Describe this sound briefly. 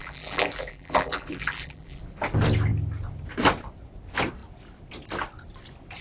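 Choppy water slapping and sloshing against the hull of a small boat in quick, irregular splashes.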